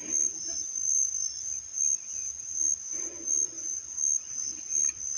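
Insects trilling steadily at a high pitch, a continuous shrill chorus, with a few faint low murmurs underneath.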